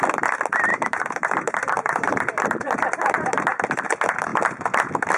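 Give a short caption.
A small group clapping their hands in applause.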